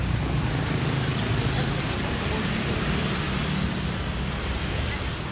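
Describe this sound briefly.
Street traffic of motorbikes and cars running past: a steady rumble and road noise.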